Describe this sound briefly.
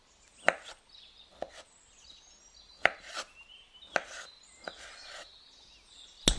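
Kitchen knife chopping kiwi fruit on a bamboo cutting board.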